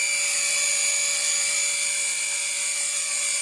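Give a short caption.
Walkera 4F200LM electric radio-controlled scale helicopter flying close by: a steady, high-pitched whine of its electric motor and spinning rotor.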